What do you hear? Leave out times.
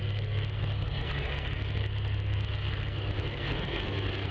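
Twin Pratt & Whitney R-1830 Twin Wasp radial engines and propellers of a PBY Catalina flying boat in flight, a loud, steady low drone.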